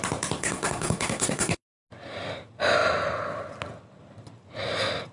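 A rapid run of sharp clicks, about ten a second, lasting nearly two seconds. Then a person makes two breathy gasps, each about a second long.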